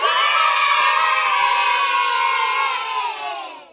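A group of children shouting and cheering together in one long yell that drifts slightly down in pitch and fades out near the end.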